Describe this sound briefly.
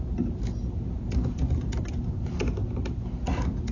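Typing on a computer keyboard: irregular, fairly quiet key clicks throughout, over a steady low room hum.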